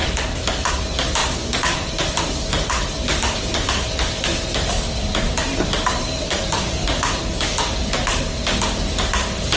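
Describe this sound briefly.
Table tennis forehand rally: the celluloid-type plastic ball clicking off the paddles and bouncing on the table in a quick, even rhythm.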